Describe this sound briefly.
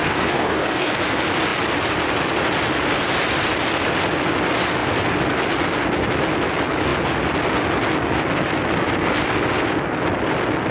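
Scooter engine running at a steady cruising speed, with wind rushing over the microphone as it rides.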